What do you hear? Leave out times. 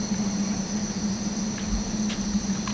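Night insects, crickets among them, chirring steadily over a low steady hum.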